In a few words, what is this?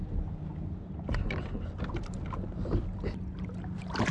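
motor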